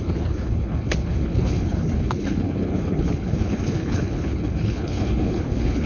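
A car in motion heard from inside the cabin: a steady low rumble of engine and road noise, with two faint clicks about one and two seconds in.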